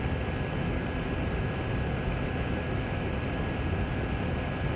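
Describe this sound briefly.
Camera drone in flight: its motors and propellers running steadily, a constant hum with a few high, unchanging whining tones over a rushing noise.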